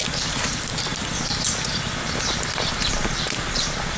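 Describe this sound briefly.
Small wood fire crackling under a clay cooking pot, with scattered sharp pops.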